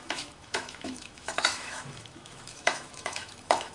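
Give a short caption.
Metal spoon stirring a thick semolina, flour and sugar batter in a stainless steel bowl, scraping and clinking irregularly against the bowl's sides.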